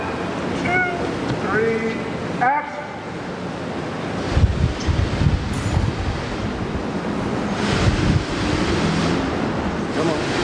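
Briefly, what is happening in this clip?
Street traffic noise.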